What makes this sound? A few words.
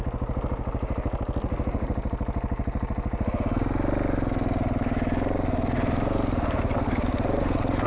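motorcycle engine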